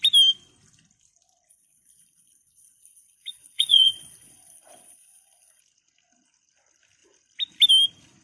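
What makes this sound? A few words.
bulbul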